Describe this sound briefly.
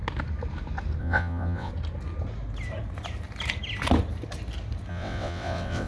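Dog chewing a raw salmon head: irregular wet crunches and clicks of teeth on fish bone and skin.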